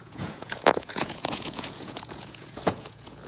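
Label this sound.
plastic wrapping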